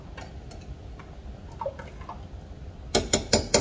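A serving spoon knocked against the rim of a slow cooker, a quick even run of sharp clicks about five a second starting about three seconds in, after a few faint stirring knocks.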